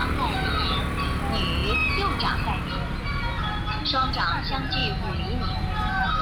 Zhongshan Park, Pingtung City - in the Park
Morning exercise in the park for the elderly